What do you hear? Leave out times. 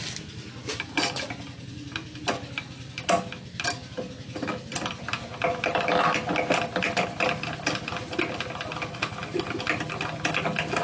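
Small metal parts being handled by hand: scattered clicks.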